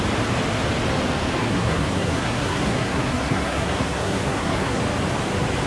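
River water rushing over boulders at the top of a waterfall, a steady roar of white water.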